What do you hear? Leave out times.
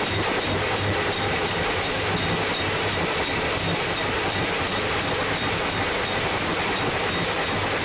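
Bombay Nasik drums beaten with sticks together with clashing hand cymbals (manjiras), a dense, continuous din of drumming with cymbal ringing over it. Very loud and recorded close on a smartphone, so the sound is overloaded and distorted.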